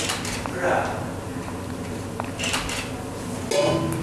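Olive oil poured faintly from a stainless steel oil can into a steel pot, then near the end a single sharp metallic clank as the steel can is set down on the steel worktop.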